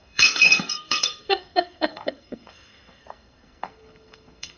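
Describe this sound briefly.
Hard translucent toy blocks clinking against a tray.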